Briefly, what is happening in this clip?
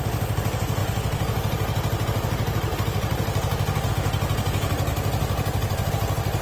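A John Deere two-cylinder tractor engine running steadily.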